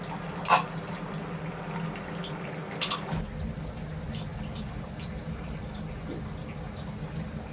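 Kitchen sounds: a steady hiss over a low hum, with scattered small pops and clicks and two sharper knocks, about half a second in and about two and a half seconds in.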